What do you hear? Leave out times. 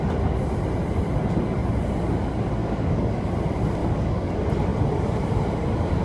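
JR East E231 series electric train running, heard from inside the driver's cab: a steady rumble of wheels on rail.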